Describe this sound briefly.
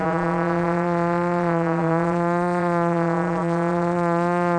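Flip FPV quadcopter's brushless motors and propellers buzzing at close range, a steady whine whose pitch wavers gently with the throttle.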